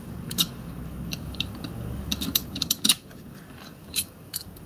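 Metal parts of a model steam locomotive's reversing stand clicking and clinking as they are threaded together by hand onto the bolts: a dozen or so short, light clicks, the loudest about half a second in, about three seconds in and just after four seconds.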